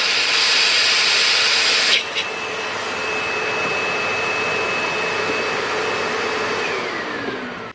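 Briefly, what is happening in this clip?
Vacuum cleaner motor running steadily with a whine, its nozzle held on the power-steering reservoir so the suction stops fluid spilling while the valve is out.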